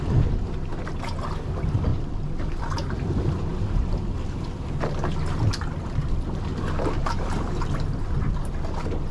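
Steady low rumble of wind on the microphone aboard a boat, with faint scattered clicks and taps from hands breaking the sinew away from a small tuna's gut cavity.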